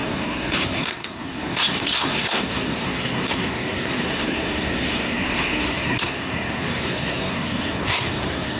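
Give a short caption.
A knife blade cutting and snicking through thin paper.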